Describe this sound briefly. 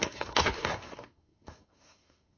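Cardboard packaging and a paper instruction leaflet being handled and unfolded.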